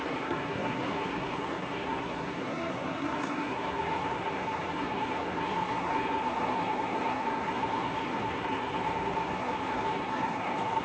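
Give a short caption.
Tractor-front-mounted leaf blower running steadily on a John Deere 1025R compact tractor. A constant high whine sits over the steady engine noise, with no change in speed.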